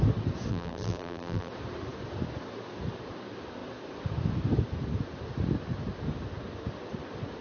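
A cloth duster rubbing across a whiteboard as it is wiped clean, in uneven strokes. Under it runs a steady fan-like whir, with low rumbling gusts that come and go.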